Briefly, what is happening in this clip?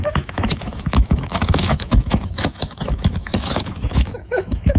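A cat licking and chewing on clear plastic.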